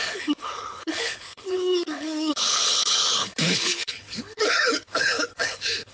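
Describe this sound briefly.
A man's voice making non-speech sounds: coughing, clearing his throat and groaning.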